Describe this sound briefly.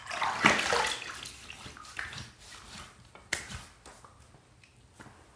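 Hands scooping water from a filled sink and splashing it onto a face and head, several handfuls with dripping between, growing sparser.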